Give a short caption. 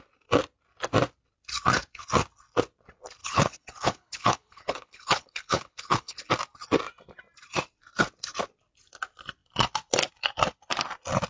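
Hard ice cubes being bitten and chewed close to the microphone.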